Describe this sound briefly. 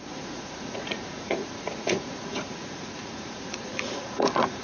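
Small scattered clicks of steel pliers and fingers handling a desoldered MOSFET as it is pulled off a power-supply circuit board.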